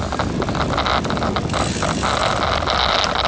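Wind buffeting the microphone of a handlebar-mounted camera on a moving bicycle: a steady low rumbling noise, with a brief higher hiss about halfway through.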